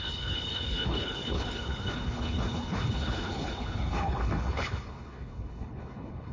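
A low-floor articulated tram passing close by: a steady high whine over a low running rumble, with several sharp clacks as its wheels cross rail joints. The whine stops about four and a half seconds in and the sound fades as the tram moves away.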